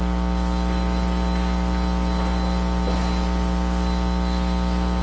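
Steady electrical mains hum, a low drone with a stack of even overtones, unchanging throughout.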